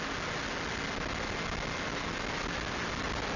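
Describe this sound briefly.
Subaru Impreza WRX RA's turbocharged flat-four engine with a stainless exhaust, running hard at a fairly steady pitch on track, under a steady rush of wind and tyre noise.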